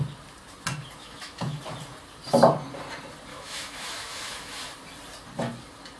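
Wooden rolling pin knocking and rolling on a floured worktable as puff pastry dough is rolled out: a series of knocks, the loudest about two seconds in. Between about three and four and a half seconds in there is a soft rubbing, as the pastry sheet is lifted and slid over the flour.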